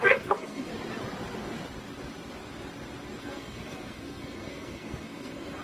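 A person's voice in short laughing bursts in the first half second, then a steady background noise with no distinct events.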